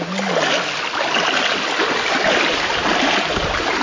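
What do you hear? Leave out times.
Feet splashing irregularly through river water while wading across, over the steady rush of the flowing stream.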